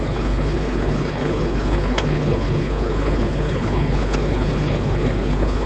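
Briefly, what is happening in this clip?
Steady low hum and hiss inside a car's cabin.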